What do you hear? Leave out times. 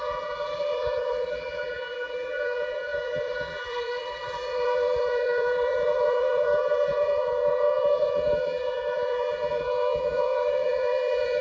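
Klaxon GP8 electro-mechanical siren sounding a long steady blast of its Alert signal.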